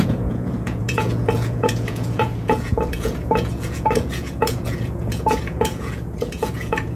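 Wooden pestle pounding shredded green papaya in a clay mortar. The knocks come steadily, about three a second, each with a short ring, starting about half a second in.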